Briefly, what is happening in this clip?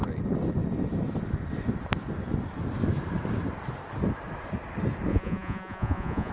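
Wind rumbling on the microphone over the distant drone of the FlightLineRC F7F-3 Tigercat's twin electric motors and propellers in flight, with voices now and then.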